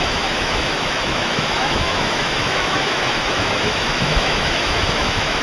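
Steady rush of a rocky creek's water tumbling over small cascades.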